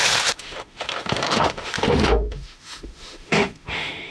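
A loud rush of noise cuts off about half a second in, followed by a few separate knocks and thuds of handling in a small enclosed space and a brief scrape near the end.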